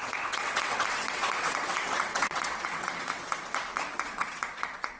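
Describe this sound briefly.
Audience applauding after a piano performance.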